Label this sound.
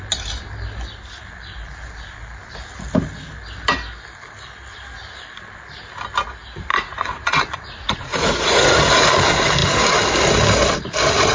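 grater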